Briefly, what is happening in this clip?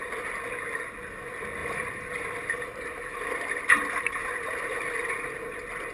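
Pool water lapping and sloshing at the surface around a half-submerged camera as kayaks rock on it, a steady wash broken by a few sharp splashes.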